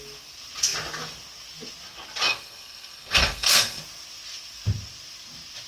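Kitchen clatter: about six separate knocks and clunks as things are handled at the worktop and in the cupboards, the loudest a sharp double knock about three and a half seconds in.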